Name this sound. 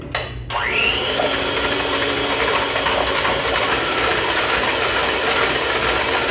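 hand mixer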